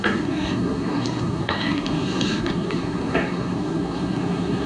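Serving spoon scooping creamy cauliflower mac and cheese out of a stainless steel skillet onto a plate: soft squishes, with a few light clicks of the spoon against the dishes, the sharpest about one and a half seconds in. A steady low hum runs underneath.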